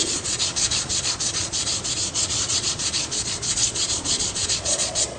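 400-grit wet-or-dry silicon carbide paper scrubbed back and forth by hand on an aluminium beam wetted with conditioner, in quick, even rasping strokes that stop near the end. This is the wet-abrading step of surface preparation for bonding a strain gauge.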